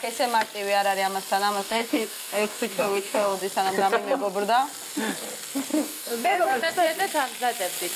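Meat patties frying in a pan, with a steady sizzle, under people's voices.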